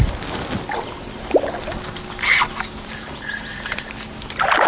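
Small water sounds at a kayak: quiet for most of the time, with a faint squeak and a brief hiss midway, then a run of splashing and dripping near the end.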